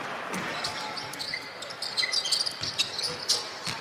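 Arena crowd noise from a basketball game, with a few faint knocks of a ball bouncing on the hardwood court and a couple of brief high squeaks, as of sneakers on the floor.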